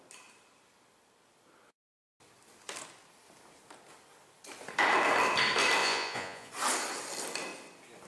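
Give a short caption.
Wooden training knives being thrown and caught around a circle of people.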